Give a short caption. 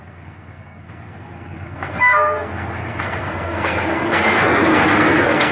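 A D19E diesel-electric locomotive sounds its horn.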